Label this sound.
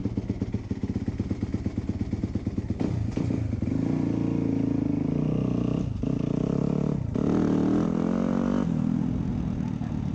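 dirt bike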